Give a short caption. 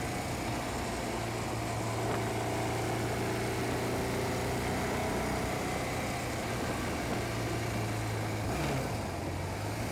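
Motorcycle-and-sidecar engine running steadily while riding, over a constant rush of wind noise.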